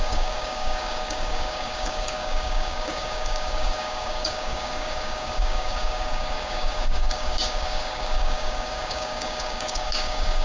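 Computer keyboard typing: sparse, irregular key clicks, with three louder keystrokes a few seconds apart, over a faint steady hum.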